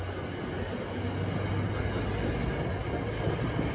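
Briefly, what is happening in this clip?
Passenger coaches of an NJ Transit commuter train rolling past on the rails.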